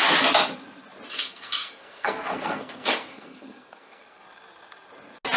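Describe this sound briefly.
Domestic flatbed knitting machine.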